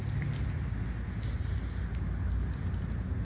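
Wind buffeting the microphone outdoors: a low, uneven rumble with no distinct event.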